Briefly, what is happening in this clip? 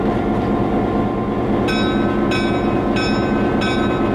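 CF7 diesel locomotive running light past at close range, its engine rumble growing louder as it approaches and passes.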